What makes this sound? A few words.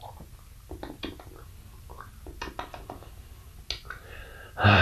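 mouth sounds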